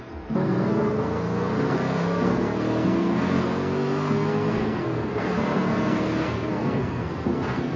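A car engine accelerating hard, its pitch climbing in several long rises as it pulls through the gears.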